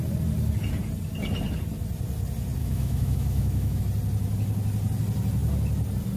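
Inside a moving LiAZ 5292.22-01 city bus: its MAN E0836 LOH01 compressed-natural-gas engine runs at a steady low drone, with a few faint brief higher sounds about a second in.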